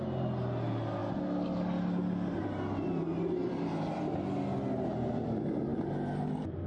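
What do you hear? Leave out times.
Toyota/Lexus GR GT3 prototype race car passing, its engine, which is thought to be a twin-turbo V8, giving a deep, throaty note. The pitch falls and rises as it works through a corner and pulls away.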